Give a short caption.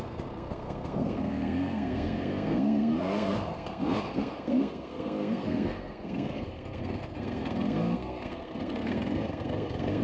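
Off-road dirt bike engine being ridden hard.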